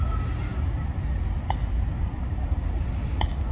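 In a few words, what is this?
coot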